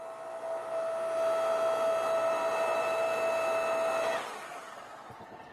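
Yardmax YS0552 electric log splitter's motor and hydraulic pump running with a loud, steady whine while the ram is driven, on a test run after its pressure-relief valve (ball, spring and adjustment screw) was rebuilt. The whine cuts off sharply near the end, leaving only a quiet running noise with a few faint ticks.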